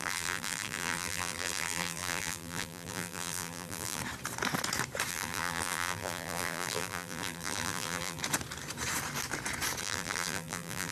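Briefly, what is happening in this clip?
Origami paper being handled and folded, an irregular run of small crinkles and crackles as paper pieces are bent and slid together.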